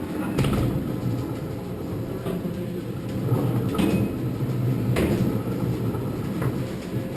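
S&S Free Spin roller coaster car rolling slowly along the steel track out of the station: a steady low rumble with four sharp clunks spread over several seconds.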